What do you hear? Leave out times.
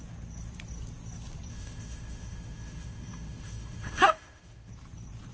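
A baby laughing and a dog barking in short bouts.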